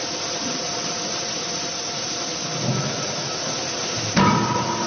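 C92K-16 CNC fully hydraulic closed die forging hammer striking a hot steel wrench blank in the dies: a single sharp blow about four seconds in that rings on after, over a steady workshop hiss.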